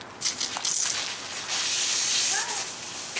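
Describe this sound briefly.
Rain Bird rotor sprinkler head turned on and spraying water.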